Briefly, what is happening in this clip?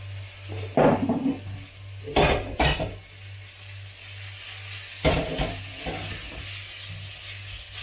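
Cooking utensil knocking and scraping against a wok as pieces of chicken are stirred and tossed in hot oil, four clattering knocks, two of them close together, with a faint sizzle of frying between them. A low steady hum runs underneath.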